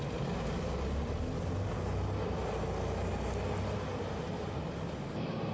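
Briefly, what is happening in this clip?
A military tank running close by.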